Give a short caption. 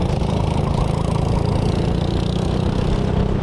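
Go-kart engine running steadily.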